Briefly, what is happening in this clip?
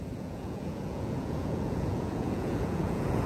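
Arabian Sea surf.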